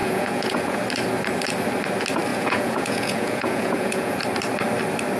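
A small screwdriver turning a screw into the plastic earcup housing of Bose QC25 headphones: a run of faint, irregular light clicks, about three a second.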